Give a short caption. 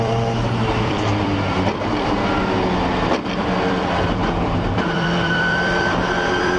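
Turbocharged Subaru flat-four race engine heard from inside the cockpit at full pace on a flying lap. The engine note climbs and falls with the gear changes and braking.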